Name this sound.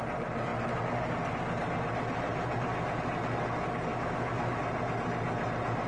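lawn mower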